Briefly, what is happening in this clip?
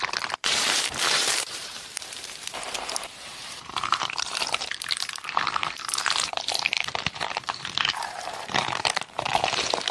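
Close-miked eating.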